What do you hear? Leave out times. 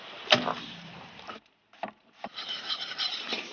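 Meat grilling over a fire in a hinged wire grill basket: a steady sizzle and crackle with several metal knocks.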